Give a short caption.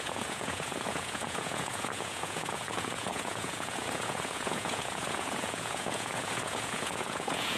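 Heavy rain falling steadily on a plastic-sheet shelter, a dense unbroken patter of drops.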